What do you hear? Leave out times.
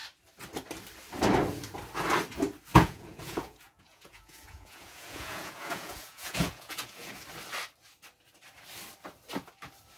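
Paper sacks of cement being thrown down and stacked one on another: irregular dull thuds, with the paper bags rustling and scraping.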